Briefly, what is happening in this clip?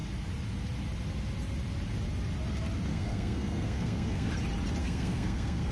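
Jet airliner heard from inside the cabin: a steady low engine rumble.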